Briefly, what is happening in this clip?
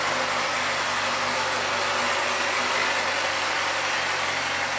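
2004 Suzuki GSX-R600's inline-four engine idling steadily just after being started.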